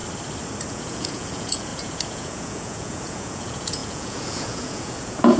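A small black knife-guard piece from a disassembled bayonet, light clicks as it is turned in the fingers, then a few knocks near the end as it is set down on a hard plastic board.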